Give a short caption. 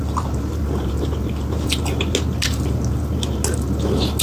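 Close-up mouth sounds of a person eating Nigerian vegetable soup with meat and fufu by hand: chewing with sharp smacking clicks that come in scattered clusters, over a faint steady low hum.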